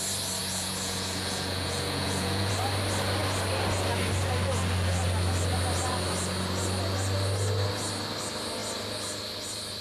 Cicada sounds, Bird sounds, In the morning
Zoom H2n MS+XY